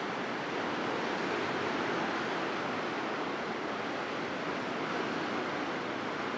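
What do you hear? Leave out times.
Flash-flooded creek of fast, muddy brown water rushing and churning over submerged debris: a steady, unbroken water noise.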